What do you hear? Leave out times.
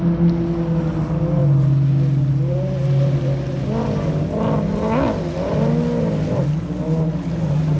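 Racing jet ski engines running hard offshore, their pitch rising and falling as they speed along and turn.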